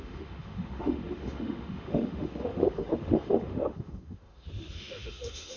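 Indistinct voices talking, over a steady low rumble.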